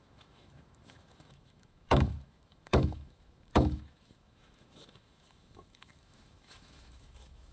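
Axe chopping into a wooden pole lying on the ground: three hard strikes a little under a second apart.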